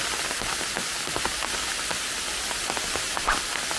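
Steady rain, a soft even hiss with single drops landing close by several times a second at irregular intervals.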